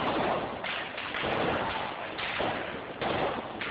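Gunfire: a rapid series of about six single shots, each under a second after the last, every one a sharp bang followed by a ringing echo down the street.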